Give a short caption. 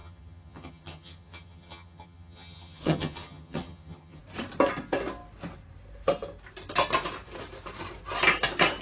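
Dishes and kitchenware clinking and clattering as they are handled and packed.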